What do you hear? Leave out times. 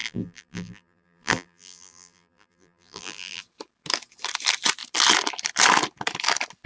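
Foil Panini Contenders baseball card pack being handled and torn open: a few light taps and rustles.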